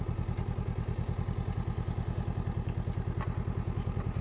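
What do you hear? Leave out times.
Honda CB500X's parallel-twin engine idling steadily at standstill, with an even low pulse, and a few light clicks over it.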